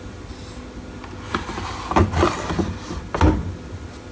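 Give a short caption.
Light plastic clicks and knocks from handling a measuring cap at a washing machine's detergent drawer.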